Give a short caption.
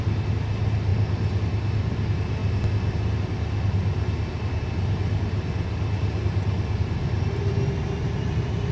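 Boeing 747-400's four Rolls-Royce RB211 turbofans heard inside the upper-deck cabin: a steady low rumble while taxiing.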